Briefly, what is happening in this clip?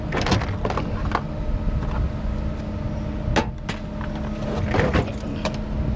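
An engine running steadily, its pitch shifting a couple of times, under repeated clanks and bangs of scrap metal being unloaded.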